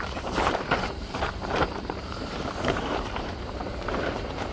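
Black plastic cover crinkling and rustling in irregular bursts as it is handled and pulled over, with a low rumble of wind on the microphone.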